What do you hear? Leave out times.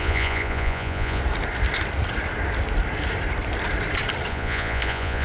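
Wind rumbling on the microphone of a camera riding a bicycle along an asphalt path, with a steady hiss of tyres and a few light clicks.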